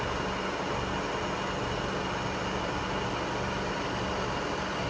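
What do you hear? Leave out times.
Milling machine spindle running while end mills cut aluminum, in several short clips joined together.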